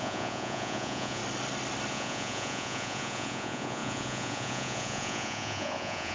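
Electric motor of a Van de Graaff generator running with a steady hum as it drives the belt through its pulleys; the hum cuts out about five seconds in.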